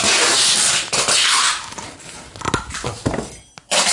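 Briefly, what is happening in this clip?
Handling noise from a plastic-bodied portable embroidery machine being lifted out of its styrofoam packing and set down: irregular rubbing, squeaking and knocks, with two short pauses.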